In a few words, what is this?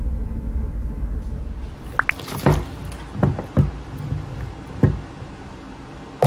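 knocks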